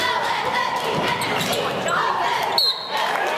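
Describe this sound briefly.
Basketball being dribbled on a hardwood gym floor, a string of sharp bounces, with the squeak of sneakers on the court and spectators' voices echoing in the large hall.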